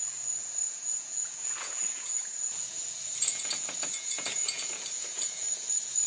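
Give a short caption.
Evening insect chorus, a steady high-pitched trill of crickets, with a few sharp clicks from a fishing rod and reel as a line is cast.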